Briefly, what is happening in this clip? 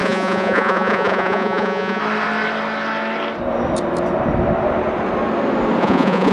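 Several racing cars' engines passing at speed one after another, their notes falling and rising through gear changes and as they go by, often more than one engine at once.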